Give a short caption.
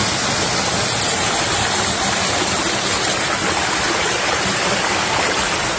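Water of a small stream rushing and splashing over a low cascade, a steady, even rush.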